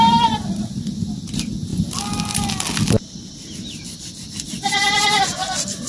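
A goat bleating three times, short high wavering calls about two and a half seconds apart. A single sharp click is heard between the second and third calls.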